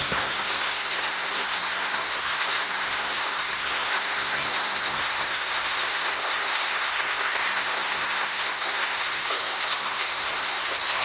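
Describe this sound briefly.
Steady hiss of water, rain or a nearby inflow stream, with no motor running. A few faint soft knocks sound over it now and then.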